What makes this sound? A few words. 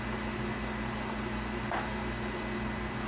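work positioner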